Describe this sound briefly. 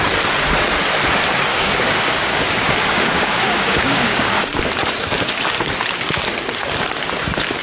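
A steady hiss of running water from a shallow rocky stream.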